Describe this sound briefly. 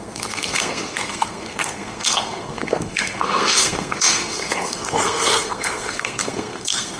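Close-up mouth sounds of a man biting and chewing braised beef off a beef bone: irregular sharp clicks and short wet smacks as he gnaws and chews.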